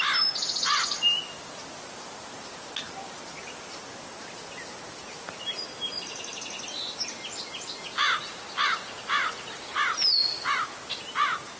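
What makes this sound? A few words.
bird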